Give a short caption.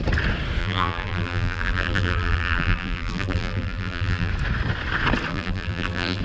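Mountain bike riding down a dirt and rocky trail: continuous wind rumble on the microphone over the tyres rolling and the bike rattling, with scattered sharp clicks and knocks from the rough ground.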